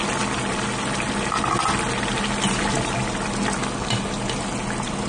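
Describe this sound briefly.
A wooden spoon stirring a pot of lamb and green squash curry: quiet scraping with scattered knocks and clinks against the metal pot, over a faint simmer.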